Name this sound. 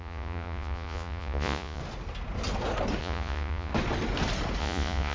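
scrap metal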